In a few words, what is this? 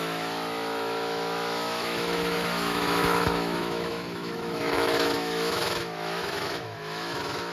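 burnout car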